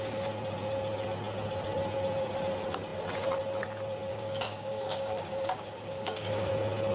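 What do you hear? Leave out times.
Stick-welding arc from a 1.6 mm stainless electrode on a small inverter welder at about 22 amps: a steady crackling hiss over a steady whine.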